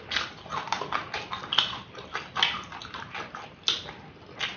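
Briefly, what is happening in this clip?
Two people chewing open-mouthed, close to the microphone, as they eat rice and vegetables: irregular wet lip smacks and mouth clicks.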